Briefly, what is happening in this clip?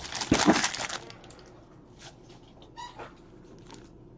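Foil wrappers of Donruss baseball card packs crinkling and tearing as the packs are peeled open by hand, in clusters of sharp crackles with a couple of quieter pauses. A few soft knocks come in between.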